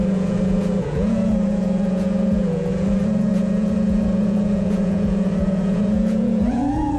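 5-inch FPV quadcopter's brushless motors and propellers whining at a steady pitch while it cruises, heard from its onboard camera. The pitch dips and recovers about a second in, and near the end it swells up and falls back as the throttle comes up and off.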